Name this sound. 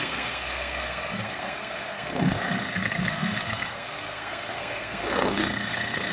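demolition hammer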